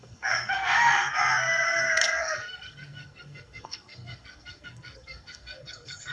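A rooster crows once, starting about half a second in and lasting about two seconds. After it comes a quick run of short high peeps.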